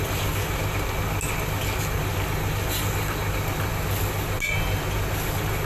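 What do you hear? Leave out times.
A metal fork clinking and knocking against a stainless steel pan while pressing sweet potato leaves into boiling water. The knocks come now and then over a steady background noise.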